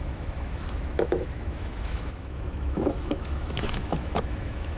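Wind rumbling on the microphone over open water, with a few short, sharp knocks and clicks: a pair about a second in, then a cluster from about three to four and a half seconds in, the loudest just after three seconds.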